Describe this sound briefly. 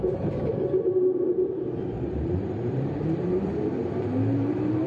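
Siemens VAL 208 NG rubber-tyred automated metro train heard on board, opening with a short steady tone.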